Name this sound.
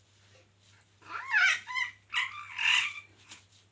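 baby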